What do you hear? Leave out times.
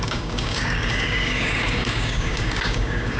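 Light clicks and knocks of an Ethernet cable's plug being pushed into a laptop's network port.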